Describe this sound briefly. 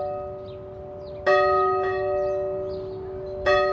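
A church bell tolling.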